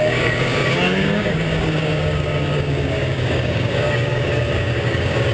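Ski-Doo MXZ 380 snowmobile's two-stroke engine running while the sled is ridden, revving up briefly about half a second in, then holding a steady pitch.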